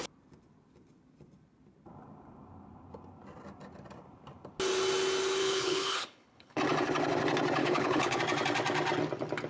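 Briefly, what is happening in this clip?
Metalworking on brass in a sequence of short shots.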